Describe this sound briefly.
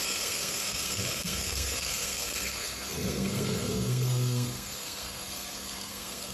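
Food sizzling in a hot frying pan.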